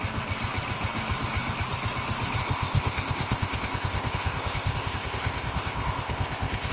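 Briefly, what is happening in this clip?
Single-cylinder diesel engine of a two-wheel power tiller running steadily, with an even, rapid chugging beat.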